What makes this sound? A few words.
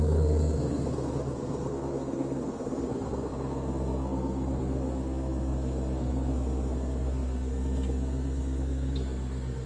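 car engine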